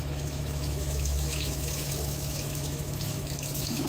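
Water running from a garden hose into a plastic bowl of cut potatoes, splashing as they are rinsed by hand; near the end the bowl is tipped and the water pours out onto the tiled floor.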